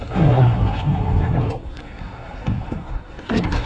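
Indistinct voices, about a second long early on and briefly again near the end.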